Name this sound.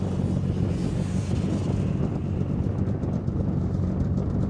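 snowmobile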